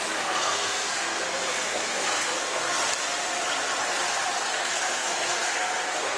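Indoor swimming pool water noise: a steady wash of water lapping at the pool wall and running into the overflow gutter.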